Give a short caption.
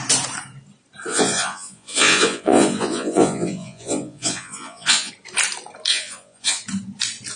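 Close-miked chewing of McDonald's French fries, with sharp, irregular mouth clicks and crackles, and the paper fries pouch crinkling as it is handled.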